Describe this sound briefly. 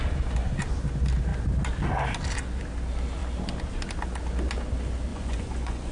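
Small clicks and rustling of hands twisting stripped speaker-wire ends and fitting them into an amplifier's screw terminals.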